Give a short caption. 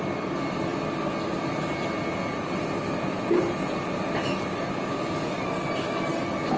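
Steady rushing hiss of a lit gas stove burner heating mustard oil in a non-stick kadhai.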